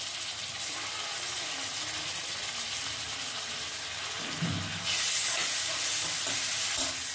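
Ground onion paste, then grated ginger and garlic, sizzling in hot oil in a metal kadai, a steady frying hiss. About four and a half seconds in there is a thud, the sizzling gets louder, and a wooden spatula stirs and scrapes against the pan.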